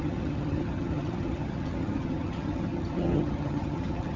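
Steady low droning hum that holds even throughout, with a faint brief murmur about three seconds in.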